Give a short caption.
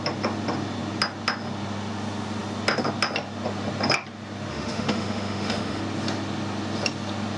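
Scattered metal clanks, knocks and clinks as a lathe's three-jaw chuck is taken off the spindle nose with a chuck key and a collet chuck is fitted in its place, over a steady low machine hum.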